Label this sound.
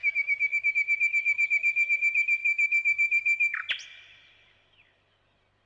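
thrush nightingale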